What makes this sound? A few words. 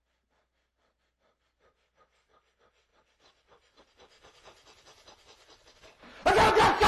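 breathing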